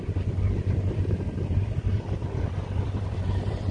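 Sailing yacht's inboard engine running steadily under power in a flat calm, a low even hum.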